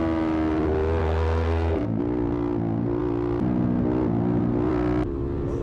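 Yamaha MT-15's single-cylinder engine with an aftermarket Akrapovic exhaust running hard at road speed, its pitch rising and then dropping about two seconds in.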